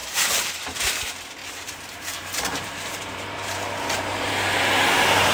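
A motor vehicle passing, its engine hum and tyre noise growing louder to a peak near the end, then beginning to fade. A few light knocks of things being handled early on.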